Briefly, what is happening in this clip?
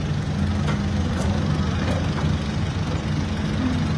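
Heavy diesel engine of a large excavator running steadily, a low even drone with no change in pitch.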